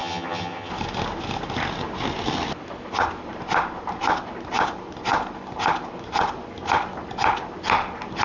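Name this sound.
knife chopping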